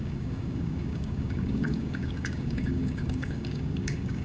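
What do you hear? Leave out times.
Cat chewing and licking wet raw rabbit meat.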